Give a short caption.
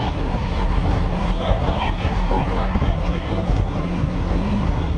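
Skydiving jump plane's engine and propeller drone, loud and steady, heard from inside the cabin with wind rushing in through the open jump door.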